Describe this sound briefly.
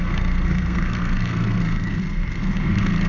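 BMW R1200GS flat-twin boxer engine running at a steady road pace, its pitch shifting a little now and then, with a steady rushing noise over it.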